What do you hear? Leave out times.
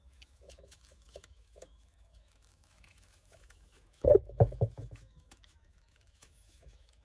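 Gloved hands handling the plastic wiring connector and corrugated wiring loom at a Holden Commodore VZ's engine control unit: soft rustling and small plastic clicks.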